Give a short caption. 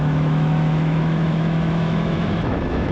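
Boat's outboard motor getting under way.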